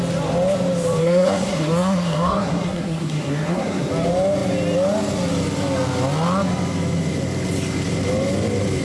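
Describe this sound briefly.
Motorcycle engine revving up and down over and over.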